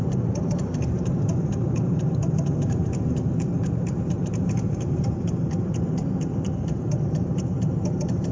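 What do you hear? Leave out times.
A steady mechanical hum, like an idling motor, with a fast, even ticking over it.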